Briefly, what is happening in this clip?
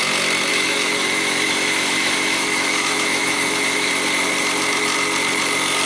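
Bench drill press motor running steadily while a spade bit with a poorly sharpened edge bores a shallow recess into a block of hardwood.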